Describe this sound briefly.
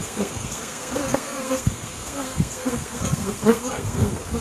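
Honeybees buzzing around a traditional basket hive as it is worked for harvest.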